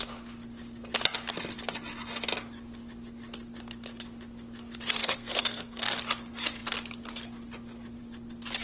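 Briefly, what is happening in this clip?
Sterilization pouch rustling and crinkling, with light clicks of metal dental instruments, as the instruments are handled and packed. The sounds come in irregular bursts over a steady low machine hum.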